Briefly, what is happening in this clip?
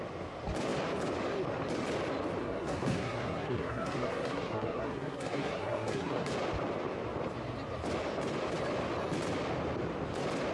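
Fireworks display.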